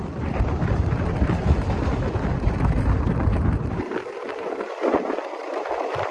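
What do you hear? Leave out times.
Moving train heard from on board: a loud, steady rush of wind and wheel-on-rail noise with a deep rumble.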